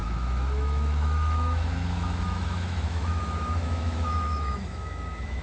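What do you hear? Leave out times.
Caterpillar 966H wheel loader's diesel engine revving up and falling back repeatedly as it works, loading sand.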